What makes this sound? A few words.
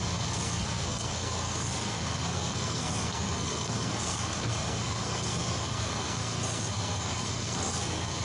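hand pump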